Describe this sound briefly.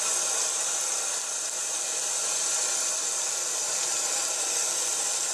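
Live-steam model of South Side Rapid Transit No. 46, a steam tank locomotive, standing in steam with a loud steady hiss of escaping steam and a faint steady tone underneath.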